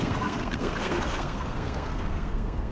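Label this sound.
ocean waves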